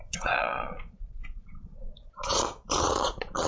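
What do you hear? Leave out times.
A person slurping instant cup noodles off chopsticks: several loud, short slurps in quick runs, with chewing and small mouth sounds between.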